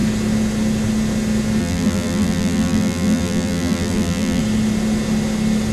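Steady low electrical hum over an even hiss, with a single faint click just after the start.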